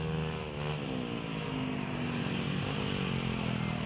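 Small scooter engines running. Their pitch falls about a second in, then rises and falls as the throttle changes.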